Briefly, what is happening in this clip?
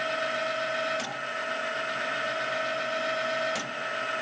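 Cormak XZ6350ZB milling machine's spindle running with a steady whine while a twist drill bores into a steel plate under the power quill feed.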